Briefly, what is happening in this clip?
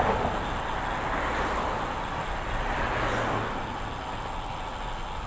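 Wind rushing over the camera microphone, with road noise from a bicycle coasting downhill.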